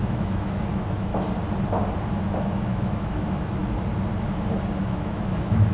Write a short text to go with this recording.
heating system of the protestant church, presbyter tidying up the church, the city, the country & me: october 15, 2011